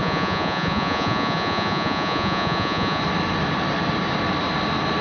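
Steady rushing drone of building ventilation machinery, with a few thin steady whines over it.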